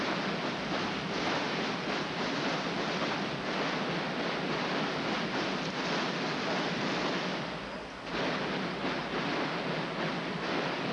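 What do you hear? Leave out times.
Massed snare drums of a large marching drum corps playing together.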